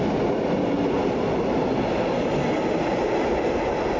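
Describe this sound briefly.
Intermodal container freight train's loaded flat wagons rolling past on the near track, a loud, steady rumbling with wheels clattering over the rails.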